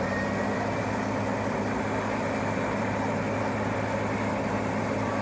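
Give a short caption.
New Holland CR 6080 combine harvester running while harvesting oats.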